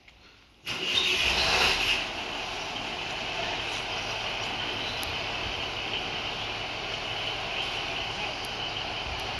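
Class 153 diesel railcar's Cummins engine starting up about half a second in, loud at first, then settling into a steady idle.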